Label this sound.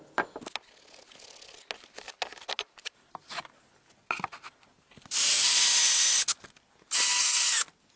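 power tool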